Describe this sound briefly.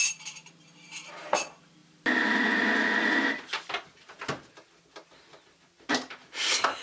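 Light clinks and knocks of glass and dishes around a Thermomix's steel mixing bowl as eggs are tipped in.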